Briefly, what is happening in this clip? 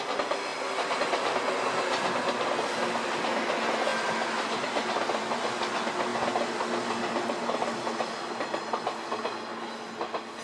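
A 185 series electric train passing on single track, its wheels clicking rhythmically over the rail joints under a steady motor hum.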